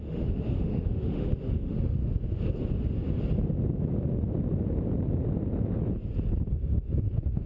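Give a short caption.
Airflow buffeting the microphone during a free-flight glide: a steady, loud, low wind rumble.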